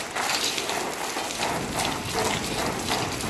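Water spattering down onto a nylon rain jacket and wet paving in a scatter of irregular splashes.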